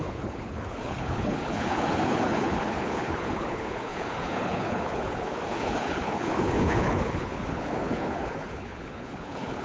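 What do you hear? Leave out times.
Sea waves washing in and breaking.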